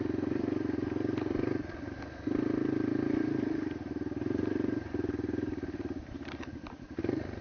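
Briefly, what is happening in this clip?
Yamaha dirt bike engine running as it is ridden up rocky single track, heard close from the rider's chest.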